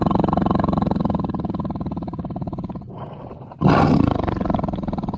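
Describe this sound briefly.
Jaguar growling in separate calls. First comes a quick run of short grunts.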